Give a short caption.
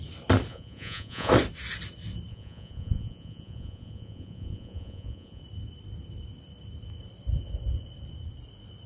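Night insects trilling steadily at a high pitch.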